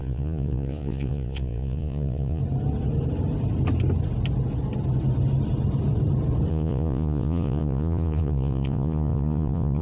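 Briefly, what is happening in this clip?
Car interior noise as the car pulls away and speeds up: engine and tyre rumble growing steadily louder.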